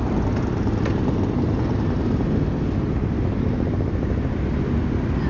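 Motorcycle engines running at low speed in a crowded group of bikes, a steady low rumble.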